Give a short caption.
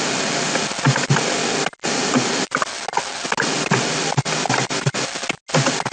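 Typing on a computer keyboard: faint, irregular key clicks.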